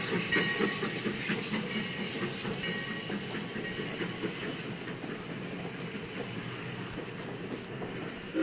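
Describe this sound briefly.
Steam locomotive working.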